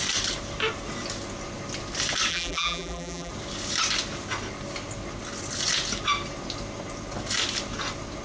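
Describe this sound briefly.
Food frying in hot oil in a pan.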